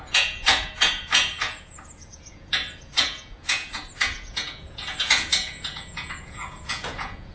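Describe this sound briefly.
A spanner working the bolts on a bullbar mounting bracket, tightening them: a run of irregular short clicks and clinks in uneven groups.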